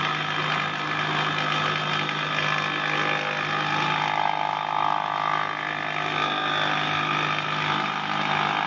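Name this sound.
wood planer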